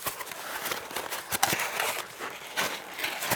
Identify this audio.
Sound effects > Objects / House appliances
A recording of cardboard being handled and ripped. Recorded using Zoom F3. Rode NTG4. Dual Mono.
ripping, rustling, handled, ripped, cardboard, hands